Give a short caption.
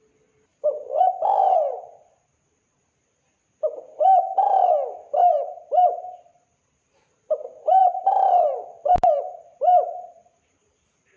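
Spotted dove cooing.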